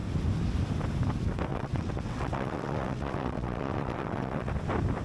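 Wind buffeting the microphone of a moving motorcycle, a loud rushing rumble that starts abruptly.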